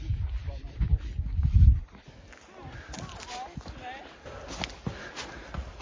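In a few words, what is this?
wind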